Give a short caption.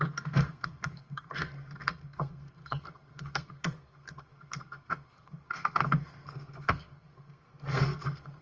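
Irregular small clicks and light knocks of a screwdriver and a wooden robot chassis being worked and handled on a hard countertop, as the screws of the plastic ball-caster base are finished and the chassis is turned over and set down.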